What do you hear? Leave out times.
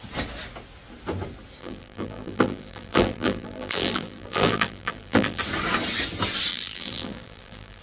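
Clicks and knocks of a laser cutter's back cover panel being handled and snapped into place.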